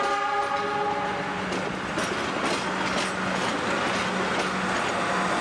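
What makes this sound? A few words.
train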